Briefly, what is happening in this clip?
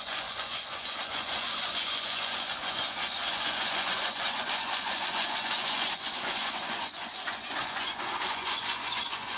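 Shantui SD16 crawler bulldozer working, its steel tracks clanking and squealing on and off over the diesel engine's steady running.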